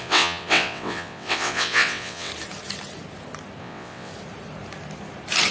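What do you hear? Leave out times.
Plastic marker pens clicking and knocking against each other as a hand gathers them up off a paper sheet.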